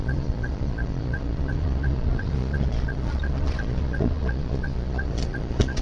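Low rumble of street traffic and motorbikes heard from inside a stopped vehicle's cabin, with a light, regular tick about three times a second; a few sharp clicks sound near the end.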